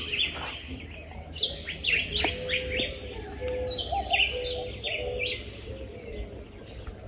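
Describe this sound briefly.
Wild birds chirping and calling: many short, high chirps overlapping one another throughout, with a few held lower whistled notes.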